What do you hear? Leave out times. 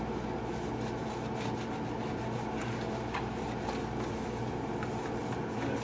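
Dry towel wiping and rubbing the plastic floor of a freezer compartment, soft scattered scrapes and taps over a steady low hum.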